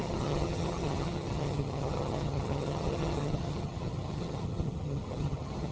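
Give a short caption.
Steady rush of fast whitewater rapids on a rocky mountain river, with wind buffeting the microphone.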